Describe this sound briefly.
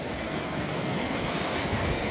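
Ocean surf crashing and foaming around rocks at the foot of a cliff.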